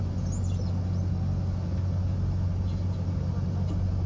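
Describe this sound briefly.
Steady rumble of an ETR470 Pendolino electric train running at speed, heard from inside the passenger car.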